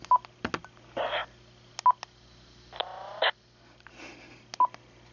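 Uniden Loud&Clear cordless handset keypad beeping: three short single beeps about two seconds apart, with sharp button clicks and two brief pitched bursts from the handset's speaker between them.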